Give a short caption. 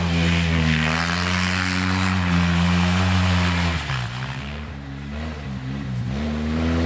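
Polaris RZR 800 side-by-side's twin-cylinder four-stroke engine revving hard under way through snow, its pitch dropping and climbing again several times as the throttle is lifted and reapplied, with a steady hiss above the engine.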